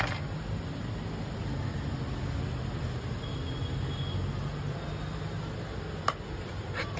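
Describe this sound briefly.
Steady low rumble of street traffic.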